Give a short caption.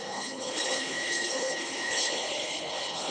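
Heavy diesel machinery working.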